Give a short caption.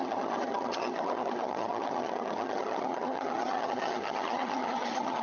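Fast, continuous hand drumming: a dense run of quick strokes that keeps up without a pause, with a few steady tones under it.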